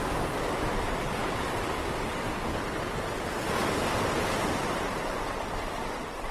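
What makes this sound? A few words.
ocean waves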